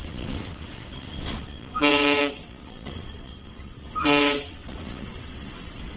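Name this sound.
bus horn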